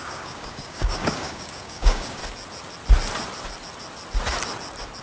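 Insects chirring steadily in a high, evenly pulsing buzz, with a few soft, dull thumps scattered through it.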